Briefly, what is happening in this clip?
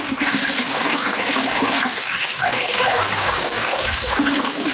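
Water pouring from a spout and splashing over fish pieces being rinsed by hand in a metal basin.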